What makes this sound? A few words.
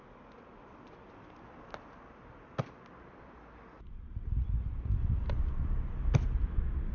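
laughter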